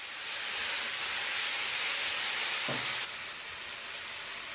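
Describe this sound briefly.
Onion, celery and bell peppers sizzling and being stirred in a hot cast-iron skillet.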